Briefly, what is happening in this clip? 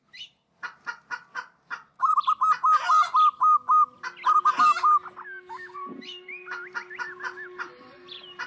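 Rapid runs of bird-like calls and clicks.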